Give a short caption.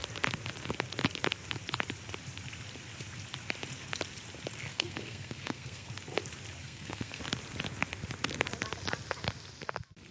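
Rain falling on wet ground and water: a steady hiss with a dense, crackling patter of drops.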